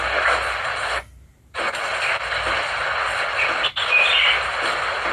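Birds chirping over a steady hiss, with a cluster of chirps about three and a half seconds in. The sound cuts out twice near the start, once for about half a second.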